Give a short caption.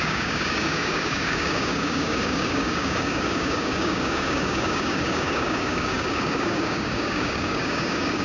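Motorcycle underway at a steady speed: a constant engine drone mixed with wind rush on the microphone.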